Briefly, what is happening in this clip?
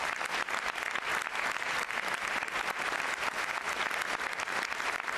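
Large audience applauding steadily, a dense, even clapping.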